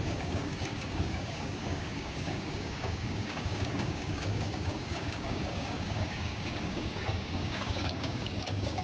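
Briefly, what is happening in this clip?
Automatic power-cord plug crimping and insertion machine running: a steady mechanical clatter of rapid clicks from its pneumatic crimping stations and indexing conveyor.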